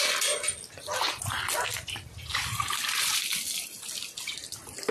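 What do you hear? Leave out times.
Water splashing in irregular bursts as a plastic mug of water is poured over a wet German Shepherd's coat and dipped back into a plastic bucket, with small knocks of the mug against the bucket.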